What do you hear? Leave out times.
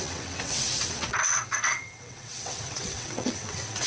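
Metal pots and utensils clinking and knocking.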